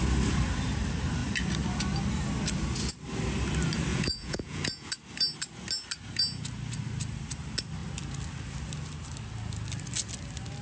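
Zippo lighter's metal lid being flipped open and snapped shut over and over: a quick run of ringing metal clinks in the middle, with a few single clinks before and after. A steady low rumble runs underneath.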